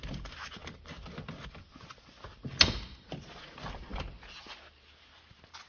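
Irregular knocks, thuds and rustling from handling inside a stripped-out car interior, with one sharp, loud knock about two and a half seconds in and a few lighter ones after it.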